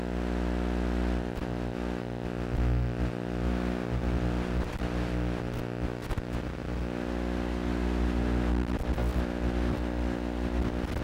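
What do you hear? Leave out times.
Axial Scorpion RC rock crawler running, heard from on board: a steady buzzing hum made of many fixed, even tones with a low drone, broken by scattered clicks and crackles as it crawls through grass and leaves.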